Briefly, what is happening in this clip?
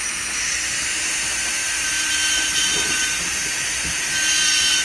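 A few sharp clicks as a burr is changed.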